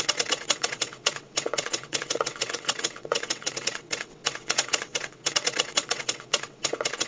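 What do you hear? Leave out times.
Typewriter keys clacking in a fast, unbroken run of keystrokes as the text is typed out.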